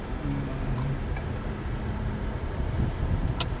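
Steady low rumble of a car's engine and tyres heard inside the cabin while driving.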